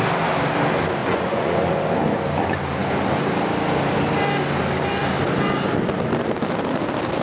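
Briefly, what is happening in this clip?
Highway driving heard from a moving car with the window open: a loud, steady rush of wind and road noise, with the engines of sport motorcycles and a sports car pacing alongside humming underneath.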